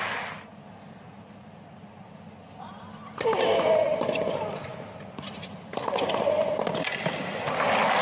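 Tennis ball struck with rackets in a rally on a hard court. A sharp serve strike comes about three seconds in, followed by several more hits and bounces, over a low crowd murmur.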